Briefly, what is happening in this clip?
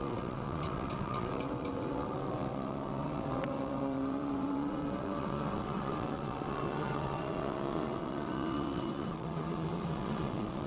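BMW E36 M3 Evo racing car's straight-six engine heard from inside the cabin, pulling hard at full throttle out of a corner. Its pitch climbs through the gears, dropping back at each of several upshifts, over steady tyre and wind noise.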